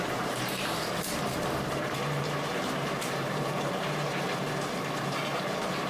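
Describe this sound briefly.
A metal pot of green vegetables simmering steadily on the fire.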